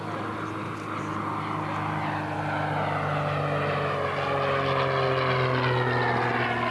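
Zlin Z-242L's four-cylinder Lycoming piston engine and propeller droning through a flypast. It grows louder to a peak about four and a half seconds in, and its pitch falls as it passes.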